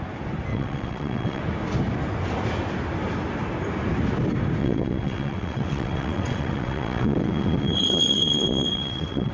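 Intermodal freight train of container and swap-body wagons rolling past, a steady rumble of wheels on rail. A little past seven and a half seconds in, a high steady wheel squeal rings out for about a second and a half.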